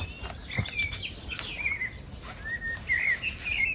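Wild birds singing, a string of short warbled, chirping phrases one after another. A single sharp click sounds about one and a half seconds in.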